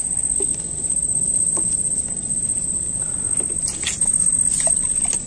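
Camera handling noise, rubbing against clothing, with several light clicks and taps in a cluster near the end as the fishing tackle is handled. A steady high-pitched whine runs underneath.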